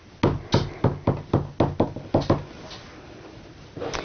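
White Art Graf carbon disc tapped against black multimedia artboard in short dabbing strokes: about ten quick, sharp taps at roughly four a second over two seconds, then stopping.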